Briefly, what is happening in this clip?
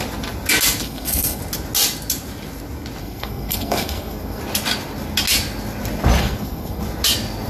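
End caps being pushed into the ends of the stainless-steel tubes of a retractable clothes hanger.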